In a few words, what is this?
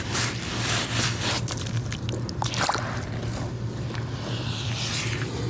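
boots in mud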